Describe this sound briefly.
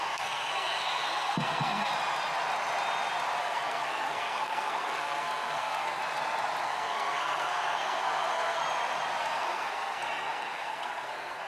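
Large concert audience applauding and cheering.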